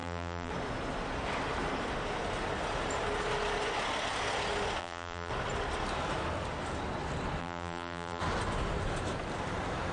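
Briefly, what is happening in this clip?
City street traffic heard from a moving bicycle: steady road noise.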